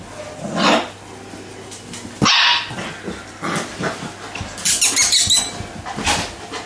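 Six-week-old puppies barking and yipping: a short rising yelp, one loud bark about two seconds in, then a quick run of high yips.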